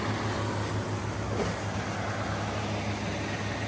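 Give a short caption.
Tracked horizontal wood grinder running under load, its diesel engine humming steadily while it grinds land-clearing debris into mulch, with a few sharp knocks from material going through.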